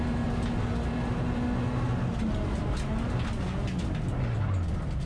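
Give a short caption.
Race car engine heard from inside the cabin at a standing start.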